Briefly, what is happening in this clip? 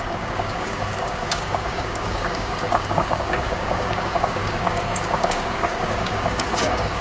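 Sauce simmering and bubbling in a pot, with small pops and wet liquid sounds as beef roulades are lowered into it with tongs.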